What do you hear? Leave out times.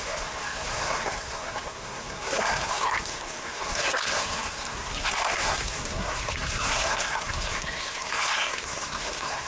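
Small waves lapping at a shallow, reedy lake shore.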